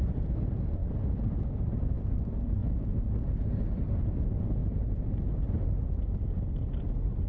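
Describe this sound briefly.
Honda CB1300 Super Bol d'Or's inline-four engine running steadily as the motorcycle rides along, under a heavy, even low rumble of wind and road noise at the microphone.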